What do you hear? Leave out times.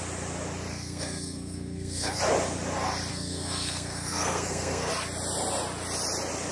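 Pressure-washer jet spraying water across solar panels: a steady hiss that swells and fades as the wand sweeps, over the constant hum of the machine.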